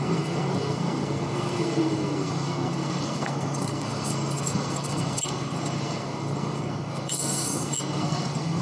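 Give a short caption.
Steady low hum with a dozen or so sharp clicks and clinks scattered through it, from ceramic bowls and plates being handled while momo dumplings are filled and pleated by hand.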